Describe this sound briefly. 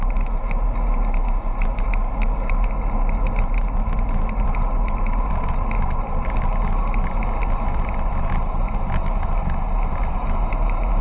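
Steady wind rushing over the microphone of a bike-mounted camera on a fast bicycle descent, together with rumble from tyres on asphalt. Scattered small clicks and rattles run through it.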